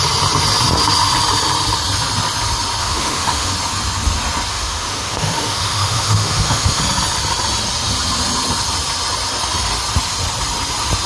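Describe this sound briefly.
Hornby 9F 2-10-0 model locomotive running on track: a steady whirring of its electric motor and gears with the wheels rolling on the rails, and irregular clicks over the rail joints.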